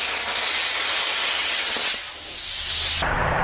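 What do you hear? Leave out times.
Handheld air plasma cutter slicing through a flat steel strip.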